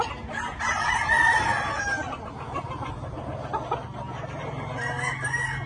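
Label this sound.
rooster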